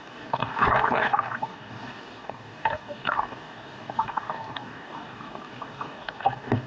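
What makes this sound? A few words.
water splashing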